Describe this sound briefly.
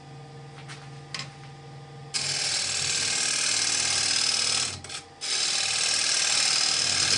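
Bowl gouge cutting across the face of a large wooden disc spinning on a wood lathe, in long passes broken by short pauses. In the pauses the lathe motor's steady hum is left.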